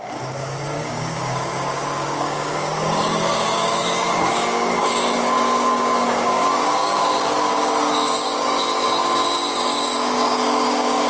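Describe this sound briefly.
Small drill press motor running, spinning a wax burr that mills a straight-sided stone seat into a block of green carving wax, with stretches of hissy cutting noise as the burr bites into the wax.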